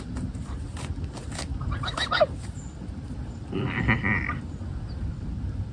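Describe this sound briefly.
Farm fowl calling.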